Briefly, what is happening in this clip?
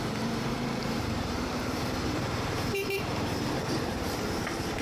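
Bajaj Dominar 400's single-cylinder engine running at low speed among slow-moving heavy trucks, with steady traffic noise.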